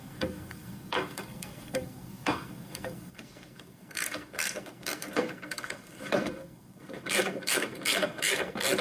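Ratchet wrench clicking as small 5/16 in. screws are backed out of a sheet-metal cover panel. A few separate clicks and knocks come first, then a run of quick ratcheting strokes from about three seconds in.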